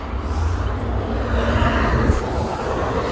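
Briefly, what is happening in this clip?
Road traffic passing nearby.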